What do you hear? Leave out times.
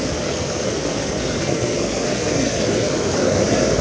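Waterfall pouring over rocks right beside the microphone.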